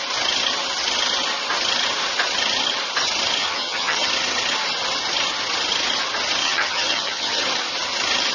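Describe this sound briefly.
Caterpillar 416E backhoe loader's diesel engine running steadily while its hydraulics work the backhoe arm and loader to lift the machine's front end, a continuous noisy drone with no break.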